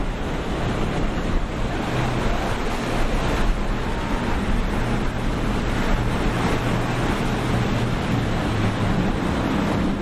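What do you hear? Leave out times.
Boat engine running over wind noise on the microphone and the rush of waves.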